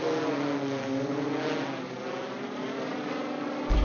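Quadcopter drone's rotors humming, the pitch gently swaying up and down as it flies. Near the end there is a sudden low thud with a few clicks as it sets down.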